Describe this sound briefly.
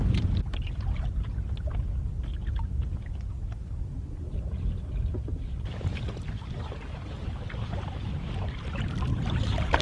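Paddling Bergans Ally folding canoes on a lake: water lapping and swishing along the hulls, with a few light knocks or splashes.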